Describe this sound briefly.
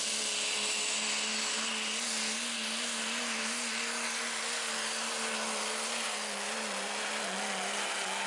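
Dodge Ram pro mod diesel pickup pulling a sled at full throttle. The engine is held at high, steady revs with a thin high whine above it.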